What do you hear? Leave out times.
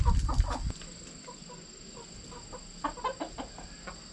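Chickens clucking over and over as they gather around, with small clicks of dried corn kernels being stripped by hand from the cob into a plastic basket.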